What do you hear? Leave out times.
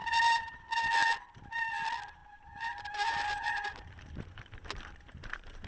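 Wet mountain bike brakes squealing in about six short bursts of a steady high tone as they are applied and released, over the rattle and rumble of the bike running down a rocky track.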